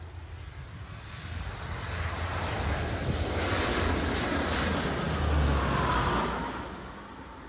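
Fixed-wing aircraft flying past: a steady low engine hum and rushing noise build to a peak about five and a half seconds in, with a falling pitch as it passes, then fade.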